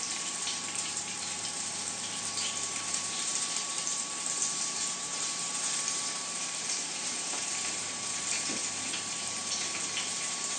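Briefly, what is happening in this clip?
Floured pieces of wild boar meat sizzling in hot lard in a frying pan, with many small crackles.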